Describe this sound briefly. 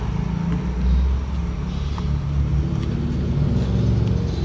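Steady low rumble of road traffic with engine tones that swell and fade as vehicles pass, over faint crackles and ticks of clear plastic photocard sleeves being handled.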